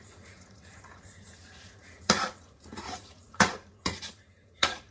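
Slotted spatula clacking and scraping against a karahi (wok) as mutton, yogurt and karahi masala are stirred together. There are about eight irregular sharp knocks, starting about two seconds in.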